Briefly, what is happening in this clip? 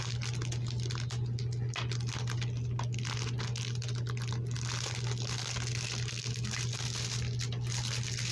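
Plastic shrink wrap being torn and peeled off a new DVD case by hand: a long run of irregular crinkling and crackling with small sharp snaps.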